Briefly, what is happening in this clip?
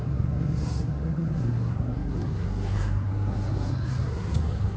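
Steady low drone of an MCV Evoseti double-decker bus heard from the upper deck, with a few light rattles.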